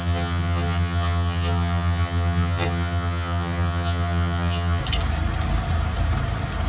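Shrimp sizzling in a frying pan on a gas stove while wooden chopsticks stir them, clicking against the pan now and then. A steady low hum runs underneath.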